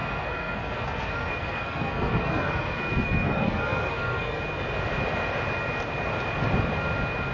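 Cars and a pickup truck driving past on the road, swelling in and out over a steady low rumble. A thin steady high whine runs along underneath and stops shortly before the end.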